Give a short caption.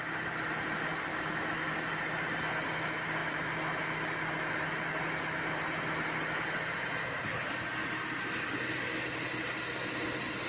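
Diesel engine of a Liebherr A 934 C wheeled material handler idling steadily.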